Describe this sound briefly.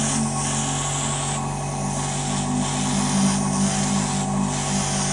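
Airbrush spraying in short repeated strokes.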